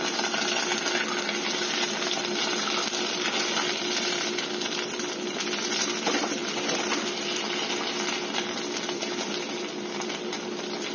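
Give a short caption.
Eggs sizzling and crackling in a hot cast-iron skillet, a steady frying hiss with frequent small pops and clicks. A steady low hum runs underneath.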